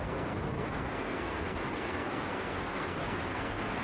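Steady rushing roar of a fast white-water mountain river.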